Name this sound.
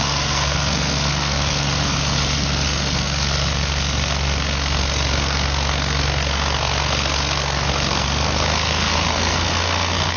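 propeller airplane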